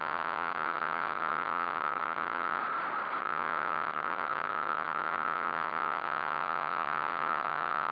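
Pit bike engines on a dirt motocross track, heard from a camera mounted on a riding bike: a loud, steady rushing noise, with the engine pitch dipping and climbing faintly underneath as the throttle changes.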